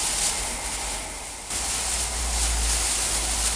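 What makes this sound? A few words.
plastic bags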